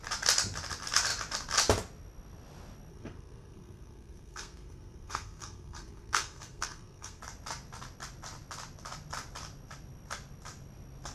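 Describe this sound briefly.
Magnetic WeiLong GTS v2 M speed cube being turned at speed: rapid bursts of plastic clicking and clacking as the layers snap round.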